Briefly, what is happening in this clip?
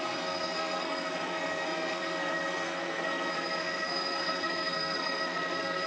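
Helicopter engine and rotor running steadily, heard from inside the cabin, with several steady high whines over the noise.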